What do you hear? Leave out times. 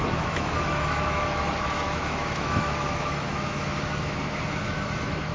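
Engine of a flight-deck firefighting truck running steadily as the truck drives slowly away across the deck.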